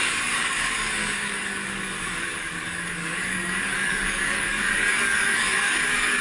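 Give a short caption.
Snowmobile engine running while the sled travels along a trail, its pitch repeatedly rising and falling.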